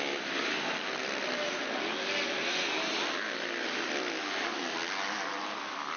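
Several MX2 motocross bikes accelerating through a dirt corner. Their engine notes overlap and rise and fall in pitch as each bike passes.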